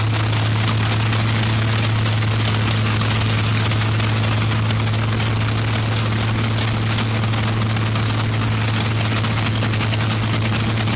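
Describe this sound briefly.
Rolls-Royce Merlin V12 and Bristol Hercules 14-cylinder sleeve-valve radial aero engines running together, propellers turning, in a loud steady drone.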